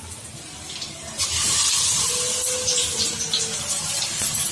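Besan-battered, potato-stuffed green chillies frying in hot oil in a kadhai: the oil starts sizzling about one and a half seconds in and keeps up a steady hiss with small crackles.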